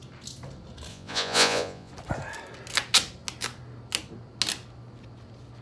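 Handling noise from a phone camera held against a jacket: a burst of rustling about a second in, then a quick run of sharp clicks and taps.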